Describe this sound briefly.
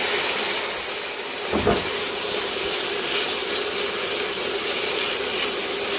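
Chopped tomatoes sizzling in hot butter and onions in an enamelled cast-iron pot.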